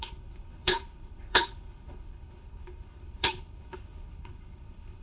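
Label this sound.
hammer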